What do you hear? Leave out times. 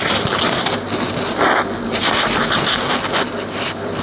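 Irregular rustling of cloth and scattered small clicks of fingers handling the fabric and sewing machine close to the microphone, with no steady stitching rhythm.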